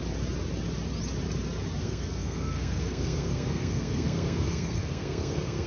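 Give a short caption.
Wind buffeting the microphone, with a low rumble and a steady hiss of open-air background.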